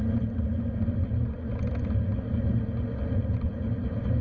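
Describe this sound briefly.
Wind rushing and buffeting over a handlebar-mounted camera's microphone on a moving bicycle, a loud, steady low rumble with a droning hum underneath.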